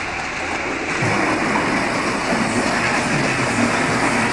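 Steady whirring rumble of model trains running on the layout's track, with background hall noise.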